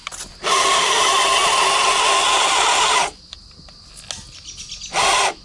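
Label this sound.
RC truck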